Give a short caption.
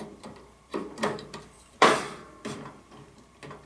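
Fluorescent T8 tubes being fitted into a metal four-light shop-light fixture: irregular clicks, knocks and light scrapes as the tube ends are seated in the sockets and the tubes and hands bump the metal housing.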